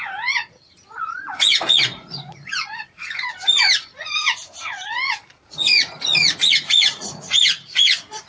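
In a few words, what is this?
parakeet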